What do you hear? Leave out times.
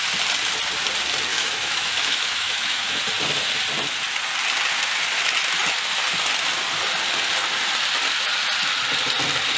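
Model CC 40101 electric locomotive with a DCC sound decoder running with its Mistral coaches on the layout: a steady hissing running noise of wheels, motor and onboard locomotive sound, with light knocks here and there.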